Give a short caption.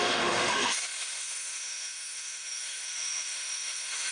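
Delta bandsaw running and cutting through a thick wooden workpiece, a steady rasping saw noise over the motor hum.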